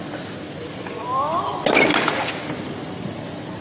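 Hushed tennis-arena crowd between points. A faint voice from the stands is heard about a second in, then two sharp knocks close together just before the middle.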